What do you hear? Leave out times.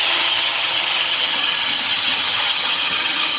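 A corded circular saw rips a long cut through a plywood sheet.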